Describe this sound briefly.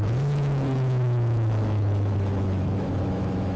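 Single-seater race car engine heard through the onboard camera, accelerating hard.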